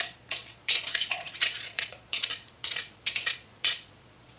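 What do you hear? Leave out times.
Crushed red berries sliding from a jar into a stainless steel saucepan.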